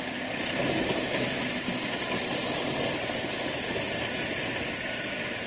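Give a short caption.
Plastic shredder (granulator) running, a steady machine drone mixed with the noise of plastic being ground up. The sound changes abruptly several times.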